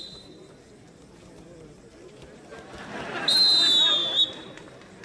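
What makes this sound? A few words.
whistle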